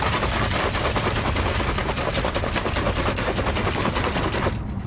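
Shaker bottle of pre-workout powder and water shaken hard: a fast, even rattle and slosh of rapid strokes that stops near the end.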